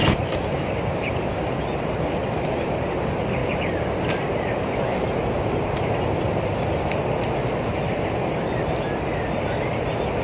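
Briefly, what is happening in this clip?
Insects chirring steadily in a fast, high pulse, with a few faint bird chirps.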